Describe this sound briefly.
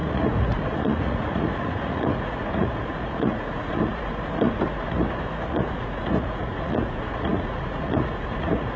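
Car windshield wipers sweeping on a rain-covered windshield.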